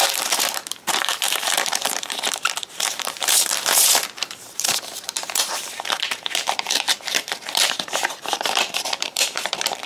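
Crinkling and crackling of a plastic-sleeved paper mailer envelope being handled and opened, its sticker seal peeled back; the dense, irregular crackles go on without a break.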